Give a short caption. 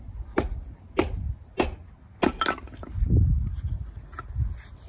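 Stihl forestry hatchet with a 600 g head splitting a small piece of wood on a chopping block.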